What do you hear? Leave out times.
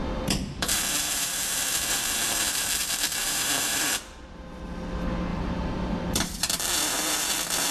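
Welder laying welds on a sheet-metal car floor panel.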